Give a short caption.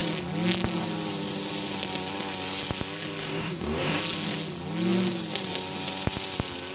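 Husqvarna 542RBS 42cc two-stroke backpack brush cutter running at full throttle on a 2.2 mm nylon line, cutting thick grass. Its engine pitch dips and recovers several times as the line loads up in the grass, over a steady high hiss.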